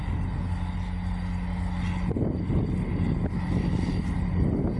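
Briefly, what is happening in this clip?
Diesel locomotive engine running with a steady low drone as an excursion train moves past.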